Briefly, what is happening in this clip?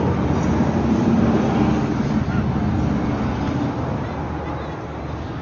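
A motor vehicle passing on the street.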